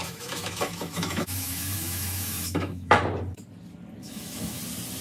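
A crusty engine part being scrubbed clean by hand: irregular scraping strokes, then a steady hiss for about a second, a single sharp scrape about three seconds in, and a quieter hiss after it.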